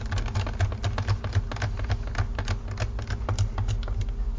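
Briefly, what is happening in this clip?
Small screws being driven into a laptop's plastic bottom cover with a hand screwdriver: a continuous run of light clicks and scrapes.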